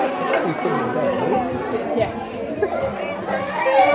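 A group of young children chattering and calling out over one another, many high voices overlapping at once.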